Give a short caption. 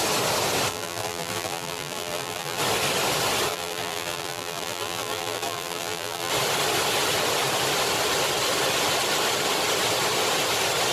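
Small waterfall pouring down rock into a pool: a steady, even rush of water.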